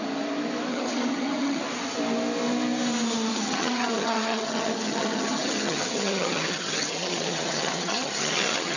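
A pack of classic racing cars passing at race pace just after the start: several engines revving at once, their pitches rising and falling over one another, growing louder about one and a half seconds in. Tyres hiss through water on the wet track.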